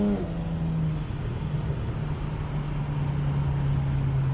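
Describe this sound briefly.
BMW 335i's N54 twin-turbo inline-six heard from inside the cabin while driving: a steady drone.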